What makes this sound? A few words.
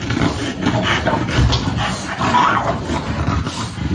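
dog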